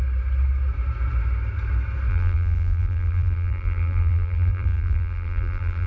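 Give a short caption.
ATV engine running steadily, with a deep rumble and a mechanical drone that hardly change.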